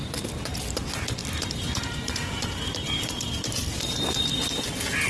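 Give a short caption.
A stick jabbing into hard, dry soil to dig a planting hole.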